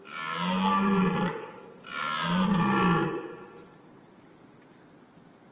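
European red deer stag roaring: two deep, drawn-out roars about two seconds apart, each rising and then falling a little in pitch.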